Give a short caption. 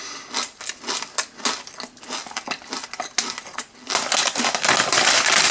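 Crinkly potato chip bag rustling and crackling as it is handled and turned over, mixed with the crunch of thick cauldron-cooked potato chips being chewed.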